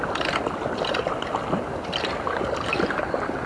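River current running and gurgling, with many small splashes of moving water.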